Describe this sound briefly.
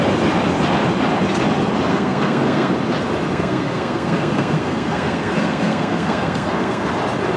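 Freight train's cars rolling steadily past, a continuous wheel-on-rail rumble with a repeating clickety-clack of wheels over rail joints.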